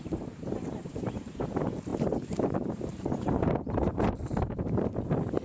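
Wind buffeting the camera's microphone: a loud, gusty rumble that rises and falls.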